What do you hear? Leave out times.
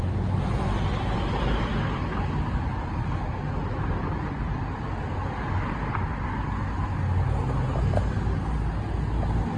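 Steady road traffic of cars, pickups and motorbikes driving past on a multi-lane street.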